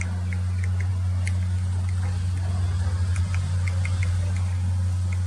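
Yellow-crowned woodpecker pecking at tree bark: light, irregular high ticks, sometimes a few a second, over a loud, steady low hum.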